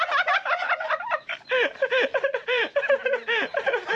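A flock of poultry calling over one another at feeding time: many quick, rising-and-falling calls packed close together, loud and without a break.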